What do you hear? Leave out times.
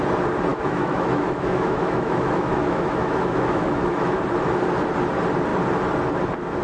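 Ship's engines and deck machinery running, a loud, steady drone with a constant hum of several tones, mixed with rushing air and water.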